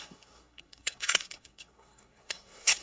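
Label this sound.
pistol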